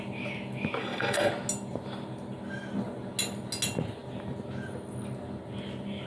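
Small knife blade clicking against a hard rolling board while it cuts rolled dough into strips: a handful of sharp clicks, the loudest about one and a half seconds in, over a low steady hum.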